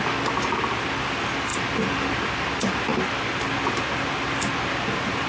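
Black vinyl electrical tape being pulled off its roll and wrapped around a metal outlet box: scattered light clicks and crackles from the tape and handling, over a steady hiss.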